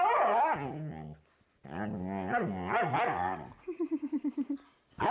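Dog vocalizing in play: two long, wavering, drawn-out whine-howls, then a quick rattling growl about three and a half seconds in.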